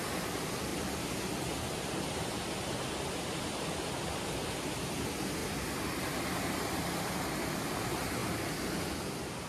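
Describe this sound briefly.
A rocky stream rushing over small cascades and boulders: a steady rush of water whose loudness shifts a few times.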